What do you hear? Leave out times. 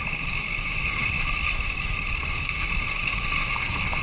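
Mountain bike riding down a dirt singletrack: a steady rumble of tyres over the trail, with scattered sharp clicks and knocks as the bike rattles over bumps.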